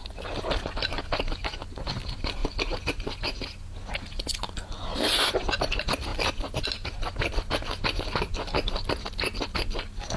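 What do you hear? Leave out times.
Close-miked eating of spicy noodle soup: wet chewing and lip smacking throughout, broken by several loud slurps of noodles.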